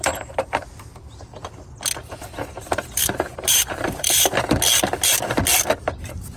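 Hand ratchet with a 27 mm socket clicking in quick runs of back-strokes as the engine oil filter housing cap is tightened, the clicks thickest in the middle.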